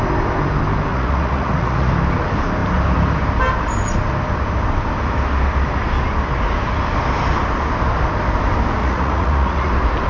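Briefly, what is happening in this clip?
Street traffic running with a steady low rumble.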